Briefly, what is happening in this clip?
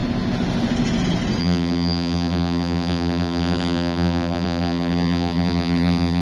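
An engine running steadily with a low, even hum over a wash of outdoor noise.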